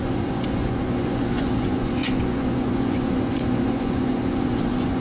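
Cardboard baseball cards handled and shuffled in the hands, with one sharp click of a card about two seconds in and a few fainter ticks, over a steady low room hum.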